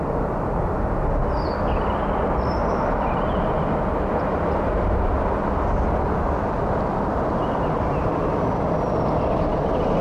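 Steady jet engine noise of a twin-engine Boeing 787 climbing away after takeoff, with a few faint high chirps over it.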